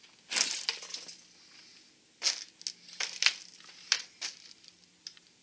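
Irregular crunching and shuffling of boots on gravel: a cluster of crunches in the first second, then single short crunches about every half second.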